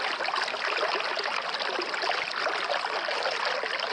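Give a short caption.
Rushing, splashing water of a swollen flooded river around a wading man.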